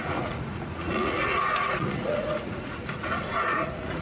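Long-handled metal ladle scraping against the inside of a large metal pot as a big batch of chicken pieces is stirred over the fire, with a sharp knock a moment in.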